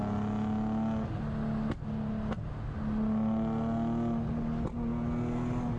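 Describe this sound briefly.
Nissan 350Z's 3.5-litre V6 heard from inside the cabin, revving up in a few rising pulls with short breaks between them.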